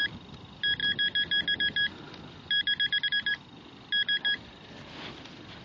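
Handheld metal-detecting pinpointer beeping rapidly in four bursts of about seven beeps a second as its probe is pushed through dug soil. The beeping signals metal close to the probe tip.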